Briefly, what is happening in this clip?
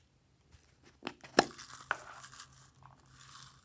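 Plastic packets and bottles of slime add-ins crinkling and clicking as they are handled and opened, with small sprinkles and beads poured out, in scattered bursts.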